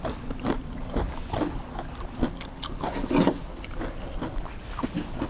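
Close-miked chewing and mouth sounds of a person eating a meal by hand: irregular small wet clicks and smacks.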